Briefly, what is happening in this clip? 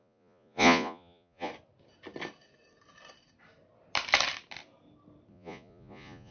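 Pieces of ginger, garlic and whole cloves dropped by hand into a white ceramic bowl, clattering against it in a string of sharp clinks.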